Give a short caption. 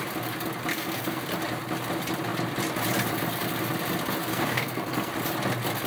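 Small engine-driven hammer mill running steadily while crop residues (stalks and seed pods) are fed in and ground into feed, with scattered clicks and knocks over the engine's drone.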